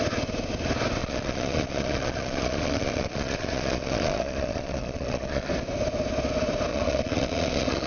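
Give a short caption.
Single-cylinder engine of a 2009 Kawasaki KLR 650 motorcycle running steadily at low road speed, heard from a helmet camera along with a steady rush of noise.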